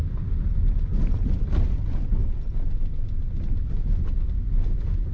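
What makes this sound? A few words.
car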